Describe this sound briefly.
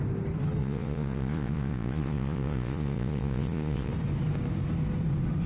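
Airbus A320 cabin noise in flight: the steady low rumble of the jet engines and airflow heard from inside the passenger cabin, with an engine hum that slowly rises in pitch.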